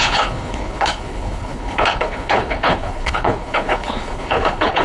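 Irregular sharp clicks and knocks, about a dozen spread over five seconds, from hand work on a broken kitchen cupboard door: the door, its screws and a hand tool knocking against its fittings as it is repaired.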